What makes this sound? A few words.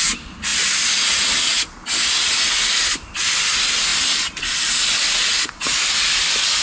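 spray gun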